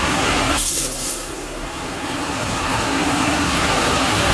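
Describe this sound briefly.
Dongfeng vacuum street sweeper truck at work: a steady wash of noise from its water spray jets, spinning side brushes and suction system over a steady engine hum.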